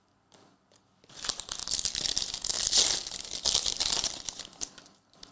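Foil wrapper of a Prizm basketball card pack being torn open by hand and crinkled: a crackling tear that starts about a second in and lasts about three and a half seconds.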